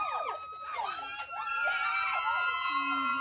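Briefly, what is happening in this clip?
Several people screaming with excitement at a marriage proposal.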